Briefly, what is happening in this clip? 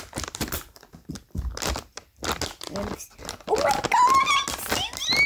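Crinkling and rustling of a large plastic mystery bag as it is handled and cut open with scissors.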